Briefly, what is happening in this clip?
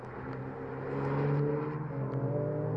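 Car engine driven hard on track, its pitch climbing under acceleration and falling off several times as the driver lifts and changes gear.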